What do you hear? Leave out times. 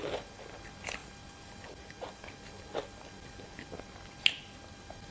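A person chewing and crunching a mouthful of crisp rice cracker with rice, close to a clip-on microphone.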